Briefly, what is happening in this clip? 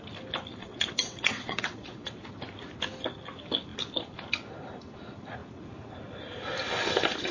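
Close-up eating sounds: chopsticks and a ladle-spoon clinking against an aluminium ramen pot and bowl in scattered sharp clicks.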